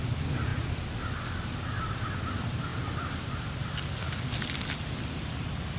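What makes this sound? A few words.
bird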